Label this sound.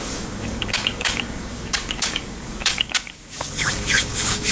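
spray bottle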